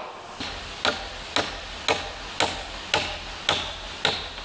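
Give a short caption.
Hammer driving nails into wooden deck planks.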